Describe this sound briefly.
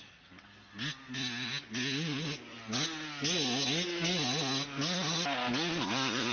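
2020 Yamaha YZ250's single-cylinder two-stroke engine revving hard under repeated throttle bursts, its pitch climbing and falling over and over as the rider works the throttle and gears.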